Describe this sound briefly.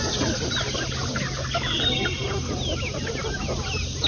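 A flock of free-range chickens clucking continually in many short calls.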